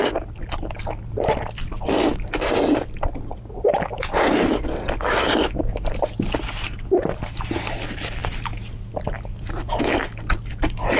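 Close-miked wet chewing and biting of soft, sticky braised pork, with squishing mouth sounds in irregular bursts.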